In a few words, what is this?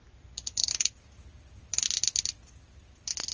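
watch bezel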